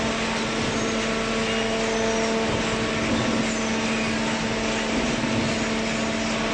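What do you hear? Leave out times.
Horizontal hydraulic cardboard baler and its feed conveyor running: a steady machine noise with a constant hum and whine.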